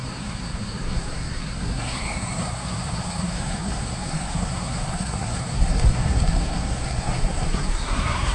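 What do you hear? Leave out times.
Forest ambience.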